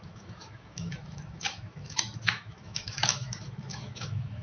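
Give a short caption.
Hand squishing and kneading clear slime mixed with glitter and beads: faint, irregular sticky crackles and pops.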